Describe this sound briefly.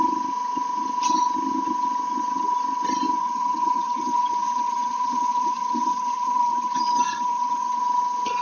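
Battery-powered motor and boost-converter rig running: a steady high-pitched electrical whine over a low hum, with a few faint clicks of test leads being handled.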